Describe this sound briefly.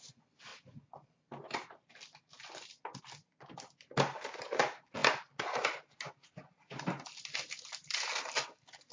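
Plastic wrap and a foil trading-card pack being torn open and crumpled by hand.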